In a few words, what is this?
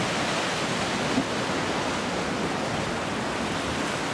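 ocean waves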